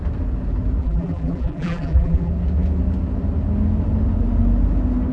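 Diesel railcar engine running with a heavy low rumble, its note rising steadily through the second half as it revs up. A brief burst of hiss comes about one and a half seconds in.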